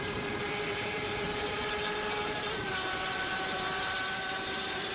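Yamaha motorcycle engine running at high, steady revs at road speed, heard from on the bike with wind rushing over the microphone. Its pitch drops slightly a little past halfway.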